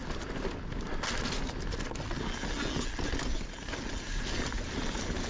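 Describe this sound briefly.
Mountain bike descending a dirt trail: tyres rolling over the ground, with the chain and bike parts rattling and clicking over bumps and wind rumbling on the microphone.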